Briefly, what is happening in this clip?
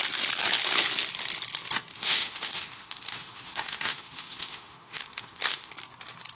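Clear plastic shrink-wrap being torn and peeled off a Blu-ray case.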